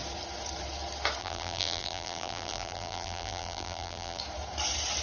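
Hot oil sizzling gently in a kadai with a pinch of asafoetida (hing) just added: a steady hiss over a low hum, growing brighter about five seconds in.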